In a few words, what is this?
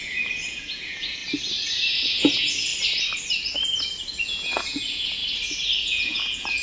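bird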